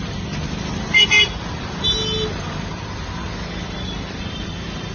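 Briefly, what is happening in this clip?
Busy street traffic: a steady hum of engines and road noise, cut by four short vehicle horn toots.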